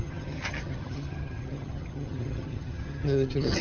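Shopping cart rolling across a store floor, a low steady rumble with a few faint clicks. A man's voice starts near the end.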